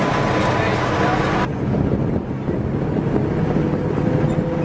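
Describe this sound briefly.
Heavy military vehicle engines running.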